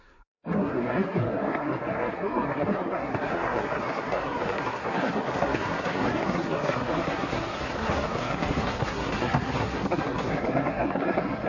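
Plastic sled sliding fast down a packed snowy slope: a loud, continuous scraping hiss over the snow, starting abruptly about half a second in, with a short wavering pitched sound near the end.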